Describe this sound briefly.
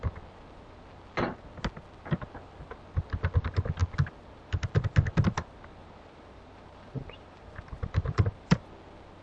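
Computer keyboard typing a login password, in several quick bursts of keystrokes with short pauses between them.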